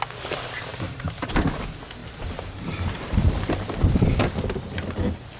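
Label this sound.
handling noise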